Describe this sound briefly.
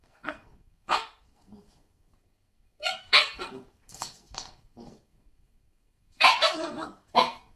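Siberian husky puppy barking at a frisbee in irregular bursts of short barks with pauses between.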